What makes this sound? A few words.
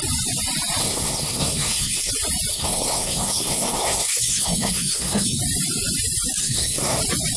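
spray can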